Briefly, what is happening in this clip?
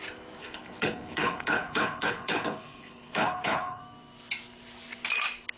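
Hand hammer striking metal, with a ringing tone after each blow. There is a quick run of about six blows, two more a moment later.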